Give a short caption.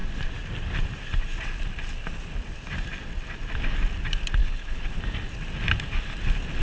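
Wind buffeting the microphone over the tyre noise and rattle of a mountain bike riding a rough grassy, stony singletrack, louder in stretches over rockier ground.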